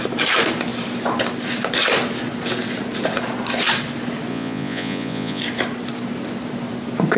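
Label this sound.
paper tearing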